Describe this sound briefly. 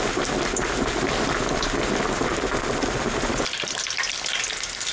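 Panko-breaded pork cutlet (tonkatsu) deep-frying in hot oil: a dense, steady crackling sizzle with a few sharper pops.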